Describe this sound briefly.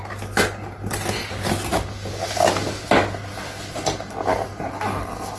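Cardboard cookie-mix box being pulled and torn open by hand: scattered short tearing and crinkling sounds.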